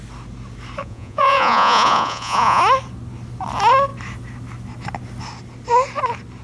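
Young baby fussing: a loud, wavering cry about one and a half seconds in that lasts about a second and a half, a shorter cry a second later, and small fussy sounds near the end.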